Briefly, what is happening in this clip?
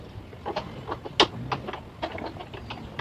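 Metal hand tools and bolts clicking, tapping and clinking at irregular intervals as the strut bar's mounting bolts are fitted and tightened.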